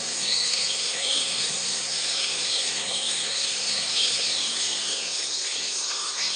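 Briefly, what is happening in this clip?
Outdoor ambience of insects singing.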